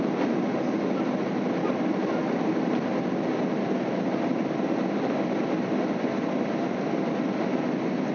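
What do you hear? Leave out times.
Steady cabin noise inside a Boeing 767-300 climbing after takeoff: the even, unchanging rush of its engines and the airflow over the fuselage.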